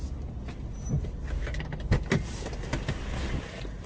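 Steady low rumble of a car's engine and road noise heard from inside the cabin in slow, stop-start traffic, with a sharp click a little past halfway.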